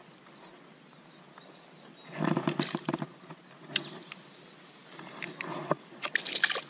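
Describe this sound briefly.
Indo-Pacific tarpon splashing and thrashing in the shallows at the bank as it is landed by hand, in several noisy bursts.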